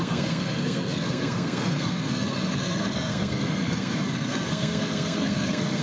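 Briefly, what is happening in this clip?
A full starting gate of motocross bikes running and revving together in a dense, steady engine noise.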